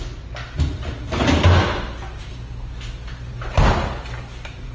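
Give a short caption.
Kitchen door opened and shut, with three thuds.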